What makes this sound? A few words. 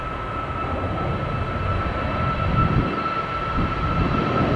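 jet airliner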